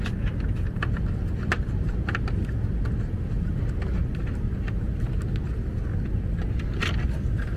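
Small scattered clicks and ticks of thermostat wire and a small hand tool being worked into a low-voltage relay-panel terminal, over a steady low rumble.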